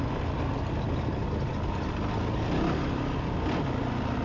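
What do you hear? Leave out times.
Honda 450's single-cylinder engine running steadily as the machine rides along a rocky dirt trail, heard from the onboard camera.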